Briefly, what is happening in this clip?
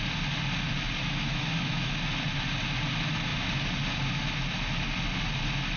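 Engine and rear pusher propeller of a weight-shift ultralight trike running steadily in cruise flight, a constant drone mixed with wind rush over a camera out in the airflow.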